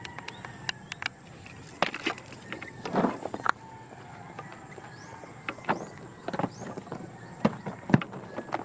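Riverside outdoor ambience: a steady high insect buzz and a few short, falling chirps, broken by irregular sharp clicks and knocks.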